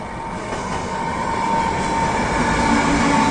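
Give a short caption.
Electric multiple-unit passenger train passing close by.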